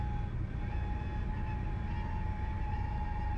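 Cessna 172 cockpit noise as the plane touches down and rolls out: the engine and airframe make a steady low rumble. A thin steady high tone runs over it and breaks off briefly about half a second in.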